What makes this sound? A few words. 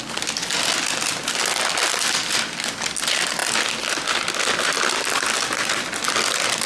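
plastic crinkling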